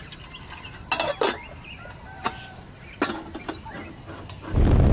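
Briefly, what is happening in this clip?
A few sharp clicks and clinks of a metal kettle being handled on a gas camp stove, with faint bird calls.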